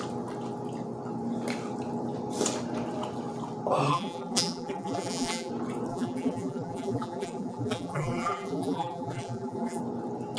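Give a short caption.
Fried chicken being eaten by hand: wet mouth smacks and scattered chewing clicks, with a couple of short murmurs, over a steady low hum.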